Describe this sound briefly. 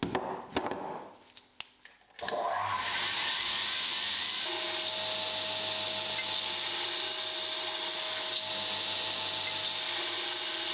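A few loud knocks.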